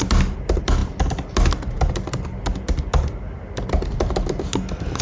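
Typing on a computer keyboard: a run of quick, irregularly spaced keystroke clicks.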